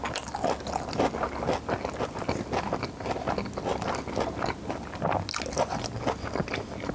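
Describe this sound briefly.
Close-miked chewing and biting of steamed flower buns and stir-fried pepper japchae: a steady run of quick wet mouth clicks and crunches.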